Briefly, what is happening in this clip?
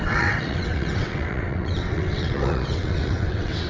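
Crows cawing.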